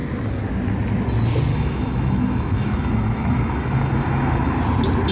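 Road traffic: cars passing by with a steady rumble of engines and tyres. A brief hiss comes about one and a half seconds in, and a rapid run of high ticks near the end.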